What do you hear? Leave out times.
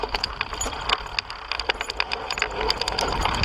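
Mountain bike ridden over a rough, rocky dirt trail, heard from a camera mounted on the rider: wind buffeting the microphone with a steady rumble, and tyres on dirt and rock with a constant rapid rattle and clatter of the bike over the stones.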